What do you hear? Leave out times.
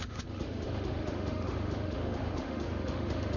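Off-road dirt bike engine running at low revs.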